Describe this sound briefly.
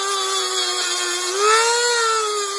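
Handheld rotary tool with a small sanding bit running at speed and grinding down the part of the airsoft gun's lower receiver where the rail mounts. It gives a steady high whine that sags and recovers in pitch as the bit is pressed into the work.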